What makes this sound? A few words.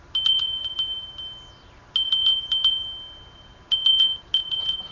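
handbell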